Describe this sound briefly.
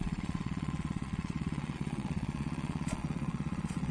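The small engine of a two-wheel hand tractor (traktor capung) running steadily under load, driving its cage wheels and puddling roller through wet mud and straw in a flooded rice paddy.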